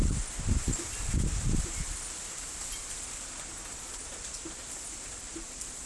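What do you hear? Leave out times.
Storm wind blowing steadily with a hiss.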